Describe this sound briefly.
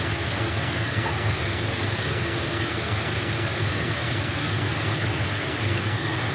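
Achar gosht curry sizzling steadily in a karahi over a gas flame, as its thick gravy fries down.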